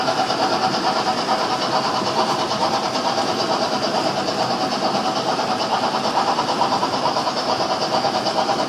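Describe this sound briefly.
HO-scale model trains running on the track: locomotive motors and long strings of tank wagons rolling over the rails, a steady running noise with a quick, even pulse.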